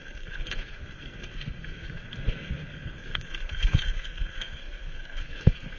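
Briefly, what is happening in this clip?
Mountain bike rolling fast down a loose rocky gravel trail: tyres crunching over stones and the bike rattling, with frequent sharp knocks and clatters as it hits rocks.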